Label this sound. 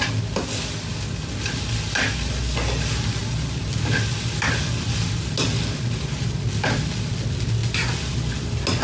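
pan stirring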